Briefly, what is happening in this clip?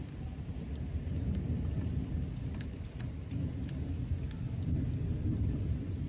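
Thunder rumbling continuously and unevenly, with rain falling.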